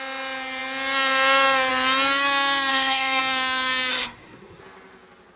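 Ski-Doo 600RS race snowmobile's two-stroke engine running hard at high revs, very loud and steady, its pitch dipping a little as it passes. After about four seconds it drops away sharply to a faint drone that fades as the sled moves off.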